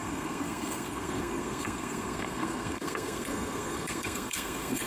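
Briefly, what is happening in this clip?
Scattered light clacks and clicks of rocks and dry sticks being handled and set in place.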